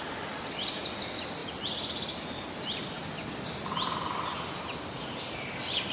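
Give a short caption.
Small birds chirping and singing.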